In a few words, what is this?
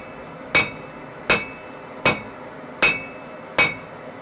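hammer on anvil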